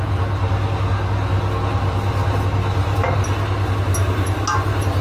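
A steady low hum, with two light clinks of kitchenware about three and five seconds in, the second the sharper.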